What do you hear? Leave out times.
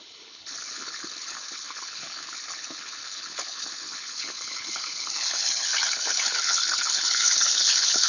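Eel pieces deep-frying in hot oil in a wok over a wood fire.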